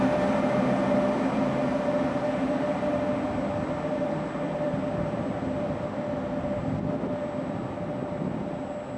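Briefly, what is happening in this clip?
Frecciarossa ETR 500 high-speed electric train running past along the platform: a rolling wheel-and-rail rumble with a steady electric hum.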